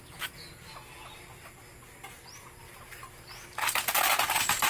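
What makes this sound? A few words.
bird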